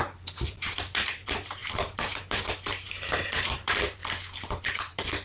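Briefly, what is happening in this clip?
A deck of oracle cards being shuffled by hand.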